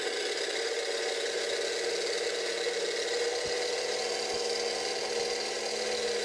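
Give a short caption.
An RC airplane's onboard engine-sound system playing a simulated V4 engine through its speakers at about half volume.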